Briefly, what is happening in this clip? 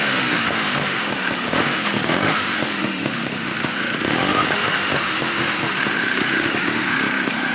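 Trial motorcycle engine revving in short, sharp blips, its pitch sweeping quickly up and down, with steadier running between.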